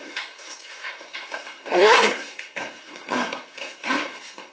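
Fabric rustling and swishing as a thin jacket is stuffed into a backpack's laptop compartment, in several separate swishes, the loudest about two seconds in.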